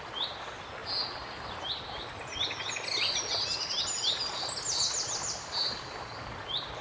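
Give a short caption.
Songbirds chirping and trilling over a steady background hiss.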